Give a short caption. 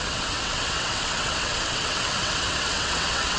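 Steady rushing noise of a large underground waterfall pouring down a cave shaft, with spray and dripping water.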